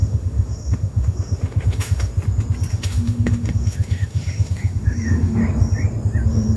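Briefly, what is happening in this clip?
Outdoor farm ambience: a low, uneven rumble throughout.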